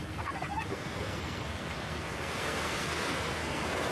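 Small waves washing in over a sand beach and breaking against rocks at the shoreline, the surf swelling louder in the second half, with a low rumble of wind on the microphone.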